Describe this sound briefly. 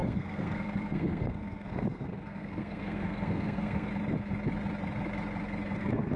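Boat's engine running with a steady low hum, over a wash of water along the hull and a few short knocks.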